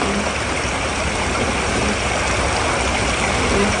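Shallow creek water running steadily over rocks, with a low steady rumble underneath from the idling truck.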